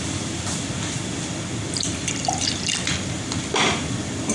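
Steady low background hiss with a few faint scattered ticks, then one sharp knock near the end as a plastic water bottle is set down on the steel stovetop beside the pan of heating yogurt curry.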